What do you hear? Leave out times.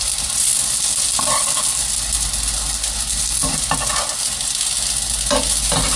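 Shiitake mushroom jeon frying in a pan over very low heat, a gentle steady sizzle with scattered small clicks.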